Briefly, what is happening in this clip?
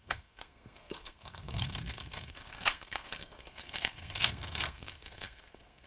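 A 2018 Chronicles Baseball trading-card pack's wrapper being torn open and crinkled by hand.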